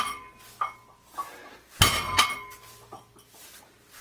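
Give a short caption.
Loaded trap bar (hex bar) deadlift set.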